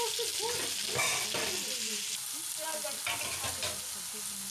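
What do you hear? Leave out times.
Potato pieces sizzling in hot oil in a wok, stirred with a spatula that scrapes and knocks against the pan several times.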